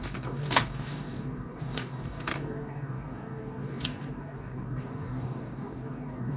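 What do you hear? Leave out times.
Scissors cutting through a sheet of paper.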